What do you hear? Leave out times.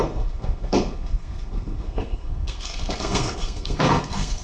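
Steel electrode rods and cables being handled in a hard plastic carrying case: several sharp knocks and clatters.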